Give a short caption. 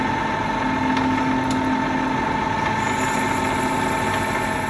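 Metal lathe running steadily with a constant whine while a twist drill is fed into a spinning brass bar.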